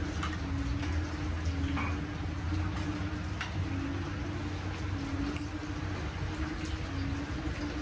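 A steady rushing noise with a low hum and a wavering drone underneath, like a running motor or fan, with a few light clicks of spoons on plates.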